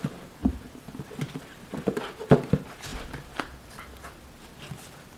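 Paperback books being lifted out of a cardboard box and squared into a stack: a string of soft, irregular taps and knocks that thin out near the end.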